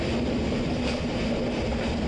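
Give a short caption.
Passenger express train running on its rails: steady wheel and track noise with a clickety-clack of wheels over rail joints.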